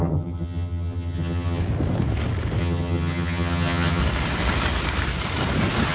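Wind buffeting the microphone of a camera carried by a skier moving downhill, a steady low rumble. Over it, the hiss and scrape of skis carving turns on snow swells and fades.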